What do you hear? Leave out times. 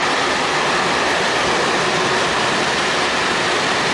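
Freight wagons rolling past on the rails, wheels clattering with a steady high squeal.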